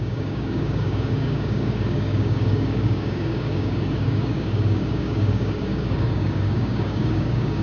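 Steady drone of industrial dust extraction and workshop machinery running, with a low motor hum under a broad rushing noise that swells and dips slightly.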